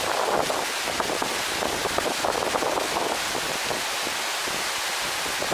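Garden waterfall pouring into a pond: a steady rush of falling water with uneven splashing.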